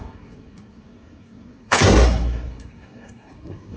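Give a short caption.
Five handgun shots fired in an indoor range, each trailing off in a short echo.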